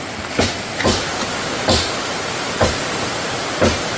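Sharp knocks repeating roughly once a second, each with a short ringing tail, over a steady background hiss.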